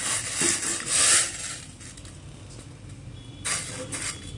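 Soaked agar-agar (china grass) and its water poured into a stainless steel pan of boiling water: a splashing, hissing pour lasting about two seconds, then the pan bubbling softly, with another short splash about three and a half seconds in.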